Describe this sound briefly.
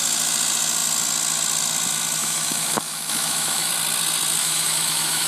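Ford 8N tractor's 2.0 L four-cylinder flathead engine idling steadily.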